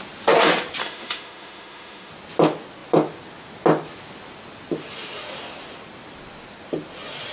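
About half a dozen sharp, irregular taps of a hand on an interactive whiteboard's touchscreen while tools are picked from a menu. Near the end there is a faint, soft rubbing as lines are drawn across the screen.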